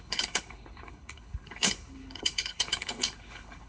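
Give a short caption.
Bolts, nuts and washers being fitted and tightened on the basketball backboard's metal top bracket: scattered sharp metal clicks and clinks, some in quick runs.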